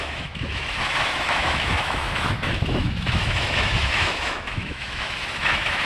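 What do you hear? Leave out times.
Skis turning down a groomed piste.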